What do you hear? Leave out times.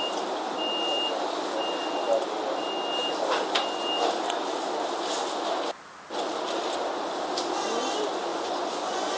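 A handheld voice recorder playing back a recording made on a moving light-rail trolley, heard through its small speaker.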